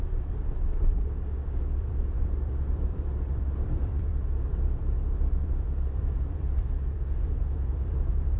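Steady low rumble of road noise inside a car's cabin while it cruises at about 80 km/h.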